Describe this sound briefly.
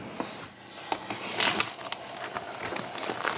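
Plastic shrink-wrap being torn and crumpled off a sealed trading-card box, in uneven crackling bursts, with cardboard box handling in between.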